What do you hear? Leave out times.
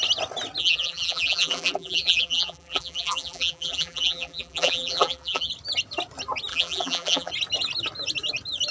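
A brood of chicks peeping nonstop, many high chirps overlapping, with scattered light taps as they peck at feed in a plastic tray.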